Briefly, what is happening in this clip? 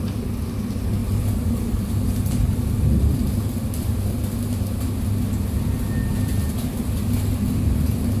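Chicken döner sizzling on a vertical rotisserie grill over a steady low machine hum, with a few light clicks and scrapes as a long döner knife shaves the meat.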